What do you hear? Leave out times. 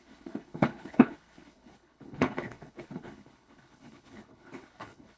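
Cardboard shipping box being slit open with a knife and unpacked.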